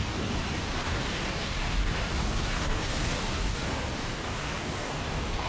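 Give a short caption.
Thunderstorm recording.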